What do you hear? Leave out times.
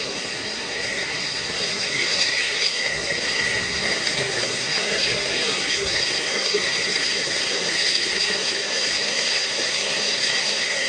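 Narrow-gauge train of coaches and a steam tank locomotive rolling slowly past, its wheels squealing steadily against the rails.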